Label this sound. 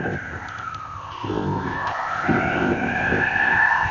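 fire engine siren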